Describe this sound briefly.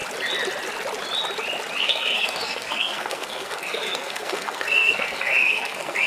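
A young Russian tortoise biting and chewing leafy greens.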